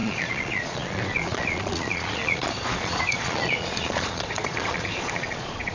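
A songbird chirping: short high notes two or three times a second for a few seconds, then a quick trill about five seconds in. Faint scattered scuffs and thumps of bodies and feet on grass underneath.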